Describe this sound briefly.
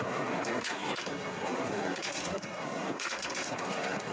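Jet airliner passing low on final approach: a loud, steady rumble of its engines with sharp crackles throughout.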